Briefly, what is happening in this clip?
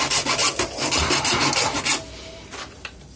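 A hand-held saw blade cutting through the plastic housing of an inline sediment filter, in rapid back-and-forth strokes. The sawing comes in several runs.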